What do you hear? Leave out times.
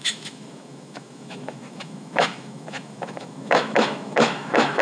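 Paper towel dabbed against a textured painting on a tabletop. It makes a few scattered light taps.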